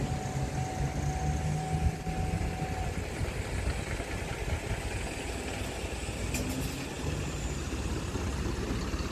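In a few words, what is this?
crossing alarm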